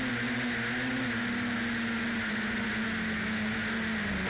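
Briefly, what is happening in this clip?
FPV drone's motors and propellers running as a steady, loud buzz with a strong hiss.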